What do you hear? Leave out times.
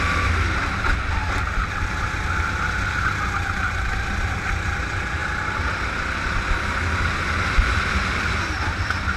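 Go-kart engine running at speed, its pitch rising and falling gently as the kart goes through the bends. A heavy low rumble of wind buffets the onboard microphone.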